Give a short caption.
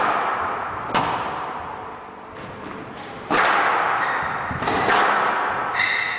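Squash rally.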